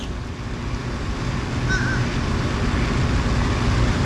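Low, dense rumbling noise, louder from about a second in, with a short bird call about two seconds in.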